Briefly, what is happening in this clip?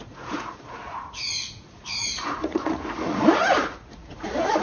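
Hands handling a hard-shell laptop backpack: fabric and nylon rustling and scuffing with occasional knocks on the moulded shell.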